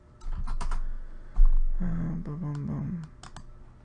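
Computer keyboard keys clicking in short runs, with a low thump about one and a half seconds in and a brief low hum just after.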